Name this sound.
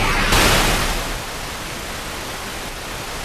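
static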